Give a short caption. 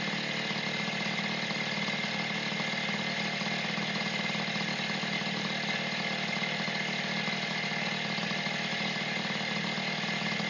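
Honda Express moped's freshly rebuilt 49 cc two-stroke engine idling steadily, running after the rebuild.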